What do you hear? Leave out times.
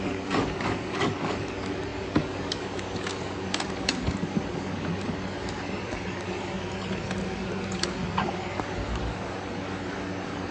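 Steady motor hum with scattered short knocks and clicks, as a horse eats its feed from a bucket in a stall.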